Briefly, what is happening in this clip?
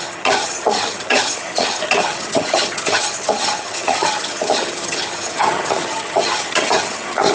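Wooden spatula stirring and scraping whole coriander seeds around a wok as they roast in a little oil, with the sizzle of the oil underneath.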